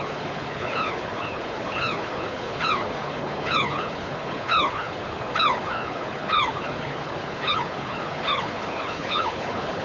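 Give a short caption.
Sea surf breaking and washing onto a beach, a steady rush.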